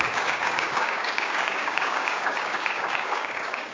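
Audience applauding: many hands clapping steadily, beginning to fade near the end.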